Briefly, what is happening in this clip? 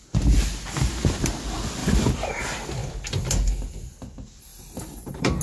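Someone climbing into a car's driver's seat.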